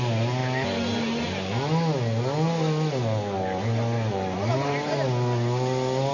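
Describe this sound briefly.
Two-stroke chainsaw cutting through the trunk of a fallen tree, its engine pitch rising and falling as the throttle and load change.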